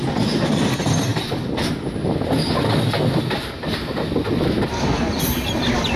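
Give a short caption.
Passenger train running at speed, heard from aboard a coach.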